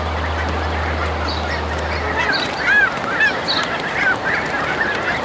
Ulflingen, Luxemburg - Nature path Cornelys Millen, bird listenining station
Auf den Naturpfad Cornelys Millen, in einer Holzhütte, die hier für Wanderer eingerichtet wurde, die sich die Zeit nehmen den Vogelstimmen auf und um den nahen Teich zu lauschen.
On the nature path Cornelys Millen, inside a wooden hut, that has been constructed for walkers that take the time here to listen to the birds at and around the nearby pond.
Luxembourg, 6 August 2012